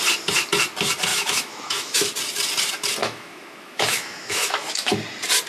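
Bristle paintbrush stroking milk paint onto a wooden tray, a quick run of short scratchy strokes. The strokes stop briefly a little past halfway, then start again.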